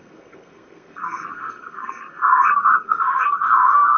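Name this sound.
whistle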